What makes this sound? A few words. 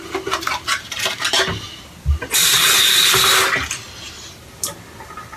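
water tap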